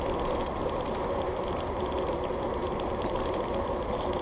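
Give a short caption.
Bicycle tyres rolling steadily over a rough tarmac path, a continuous even rumble and hum.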